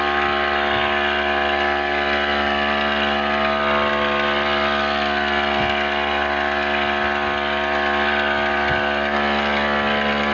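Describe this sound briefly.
Small gasoline engine of a motorized backpack power sprayer running at a steady speed while spraying.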